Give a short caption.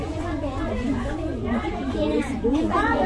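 Several people talking at once in overlapping voices.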